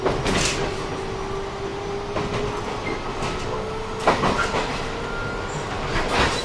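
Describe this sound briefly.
JR 719 series electric train running, its motor whine rising slowly and steadily in pitch as the train gathers speed.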